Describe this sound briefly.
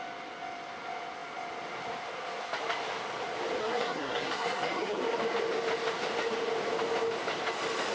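JR Central KiHa 75 diesel multiple unit approaching and passing close over a level crossing, its diesel engines running and its wheels clattering on the rails, with the crossing's warning alarm ringing.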